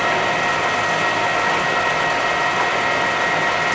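Clausing Colchester 17x80 engine lathe running under power, its headstock and feed gearbox gears giving a steady whine of several pitches over a continuous busy mechanical rattle.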